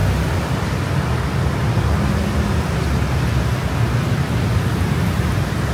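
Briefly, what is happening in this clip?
Steady city street traffic noise: a continuous mix of vehicle engines and tyres with a strong low rumble.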